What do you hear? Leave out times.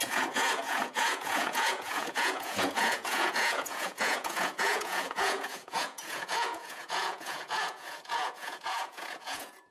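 Antique hand saw cutting across a thin wooden board.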